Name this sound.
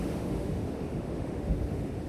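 ocean waves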